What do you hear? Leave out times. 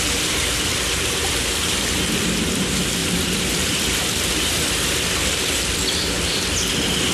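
The boat's 7.4-litre Mercruiser inboard engine running steadily at slow cruising speed.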